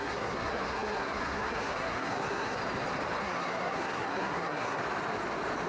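Shallow creek water running steadily over a stony, silted bed after heavy rain, an even rushing with no change.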